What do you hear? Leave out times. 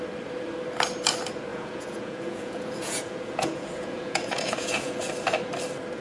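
Gauges and their plastic housings and mounting hardware being handled and fitted into a steel instrument panel on a steel workbench: scattered clicks, taps and rubbing.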